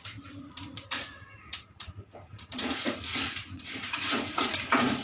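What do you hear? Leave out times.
A metal spoon clicking and scraping against a dry metal kadai as dried red chillies are stirred into dry-roasting coriander and cumin seeds, without oil.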